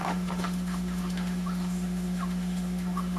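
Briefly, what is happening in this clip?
A steady low hum.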